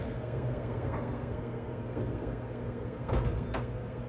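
Double doors of a SMART-B818IV grinding machine's enclosure being pulled open: a sharp click as they release right at the start, then two knocks close together near the end, over a steady low machine hum.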